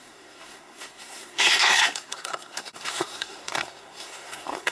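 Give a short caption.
Irregular metallic clinks and clatters of hand tools and metal engine parts being handled and set down, about fifteen in all.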